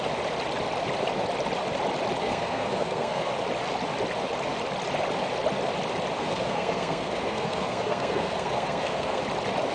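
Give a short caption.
Shallow creek running steadily over and around rocks: a continuous, even rush of water, swollen with winter meltwater.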